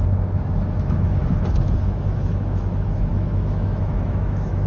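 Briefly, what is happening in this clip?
Steady low rumble of a car driving, heard from inside the cabin, with no change in pitch or loudness.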